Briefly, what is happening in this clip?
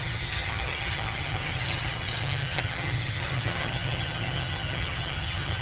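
A steady low electric hum, with faint scraping of a thin metal tool picking old adhesive off a phone's back panel.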